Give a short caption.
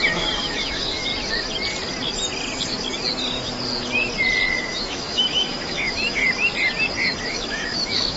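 A steady high-pitched insect trill with many short bird chirps and calls over it.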